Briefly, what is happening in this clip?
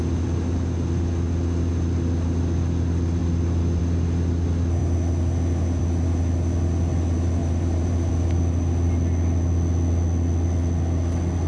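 ATR 72 turboprop engine and six-blade propeller droning steadily in flight, heard from inside the cabin next to the engine.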